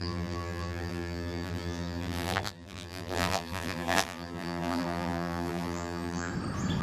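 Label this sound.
plastic packaging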